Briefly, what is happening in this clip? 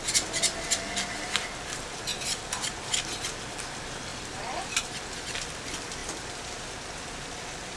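Potstickers frying in a flat steel griddle pan with a steady sizzle.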